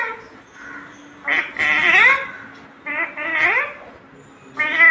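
Rose-ringed (Indian ringneck) parakeet giving four drawn-out calls, each rising and then falling in pitch.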